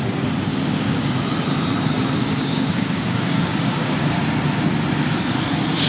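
Steady low background rumble, with a short burst of hiss near the end.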